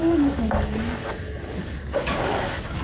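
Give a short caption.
Chalk writing on a chalkboard: short scratchy strokes and taps, coming irregularly as each letter is drawn.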